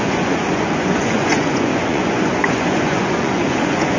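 Steady rushing of a fast, swollen river running over shallow rapids, with two faint brief ticks about a second and a half and two and a half seconds in.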